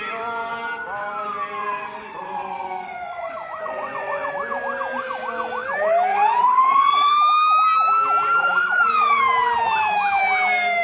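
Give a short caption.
Police sirens: slow rising and falling wails.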